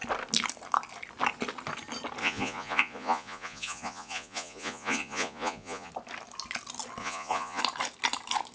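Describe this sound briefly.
Close-up chewing of saucy kimchi-pizza sweet-and-sour pork: wet, sticky mouth sounds with many small clicks and crunches.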